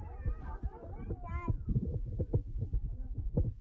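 Restaurant chatter: several voices over a steady low hum and repeated low thumps, with a high, wavering voice about one and a half seconds in.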